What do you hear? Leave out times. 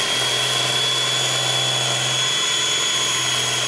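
Electric hand mixer running steadily with a constant high whine, its twin beaters churning a runny batter of sugar, oil and eggs in a glass bowl.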